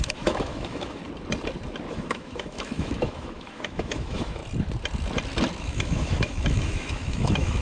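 Hardtail mountain bike ridden over a rough dirt trail: a steady low rumble from the tyres, with irregular clicks and rattles from the chain and frame over bumps.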